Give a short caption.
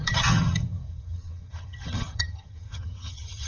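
Metal spoon clinking and scraping against a ceramic plate while stirring a white paste.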